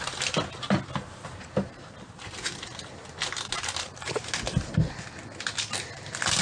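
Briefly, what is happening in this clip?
Foil wrapper of a sealed trading-card pack crinkling and being torn open by hand, with scattered crackles throughout.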